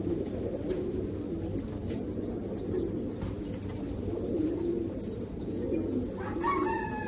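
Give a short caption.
Pigeons cooing together, a steady overlapping chorus of low, wavering coos.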